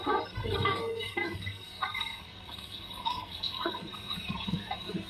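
Caterpillar demolition excavator working its crusher attachment into a concrete building: scattered knocks and crunches of breaking concrete and debris over the low hum of the engine, with a louder knock just under half a second in. A thin, steady high whine runs underneath.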